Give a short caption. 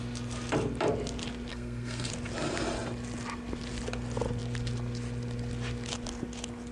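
Light handling noises, stainless steel tubing and tools clicking and knocking on a steel welding table, over a steady electrical hum.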